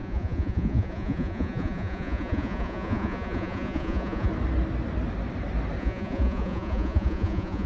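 Road traffic: cars driving past in a steady rumble of engines and tyres.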